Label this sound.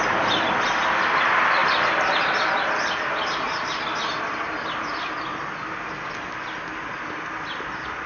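birds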